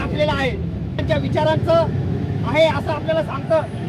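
Speech in short bursts over a steady low background rumble.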